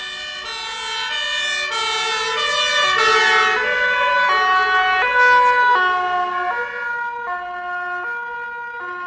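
Several German two-tone emergency vehicle sirens sounding at once, out of step with each other, from fire brigade vehicles and an ambulance driving past, over faint engine noise. Loudest about two and a half to five and a half seconds in as a vehicle passes close.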